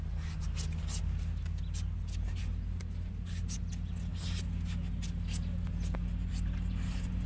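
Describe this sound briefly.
Large kitchen knife shaving the skin off a green papaya: a run of faint, short scrapes, over a steady low hum.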